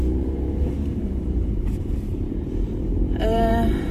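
Car engine and road noise heard from inside the cabin while driving: a steady low rumble.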